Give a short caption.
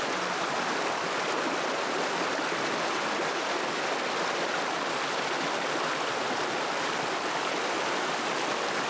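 Shallow stream water running steadily over rocks, an even rushing splash. A few faint knocks stand out now and then.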